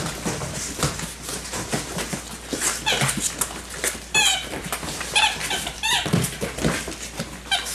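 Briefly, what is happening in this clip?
Six-week-old Labrador Retriever puppies playing: repeated short, high-pitched yips and whines in little clusters, over scuffling and clicking of paws on a hard floor.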